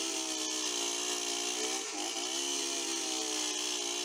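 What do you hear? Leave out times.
Husqvarna 61 two-stroke chainsaw running at high revs while ripping a log lengthwise. Its engine note dips briefly now and then as the chain loads up in the wood.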